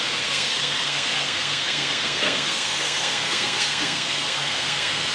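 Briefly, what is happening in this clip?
Steady din of sawmill machinery at a McDonough horizontal resaw's automated infeed, as conveyors and rollers carry wooden cants. A hiss runs through it.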